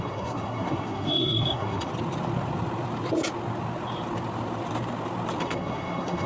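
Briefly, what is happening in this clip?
A baby being bathed in a plastic tub: scattered small knocks and handling sounds over a steady low background hum.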